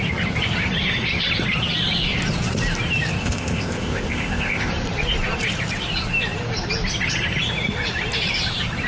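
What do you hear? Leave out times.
Bush ambience.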